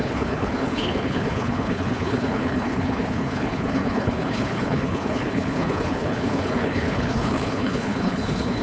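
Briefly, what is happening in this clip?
Stadler Variobahn (GTV6) tram running slowly round a curve of track.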